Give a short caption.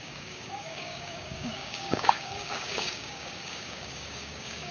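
Small splashes and rustles of hands working in shallow muddy water among weeds.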